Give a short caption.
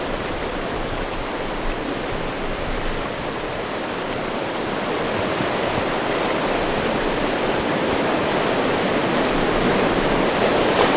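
Sea waves washing onto a stony shore: a steady wash of surf.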